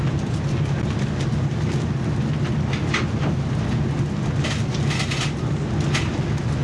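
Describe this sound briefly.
Strong wind blowing across the microphone at sea, a steady low rumble with a few brief higher gusts.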